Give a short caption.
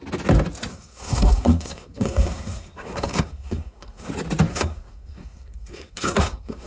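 A parts package being torn open by hand.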